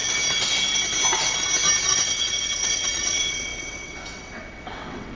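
Altar bells ringing for the elevation of the chalice at the consecration, several high tones sounding together, fading out about four seconds in.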